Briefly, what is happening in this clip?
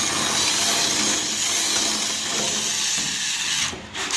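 Corded electric drill with a long wood bit boring a hole through a wooden door.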